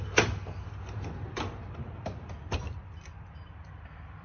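Metal rolling toolbox drawer being handled and pulled open, with a handful of sharp clicks and knocks, the loudest about half a second in, over a steady low hum.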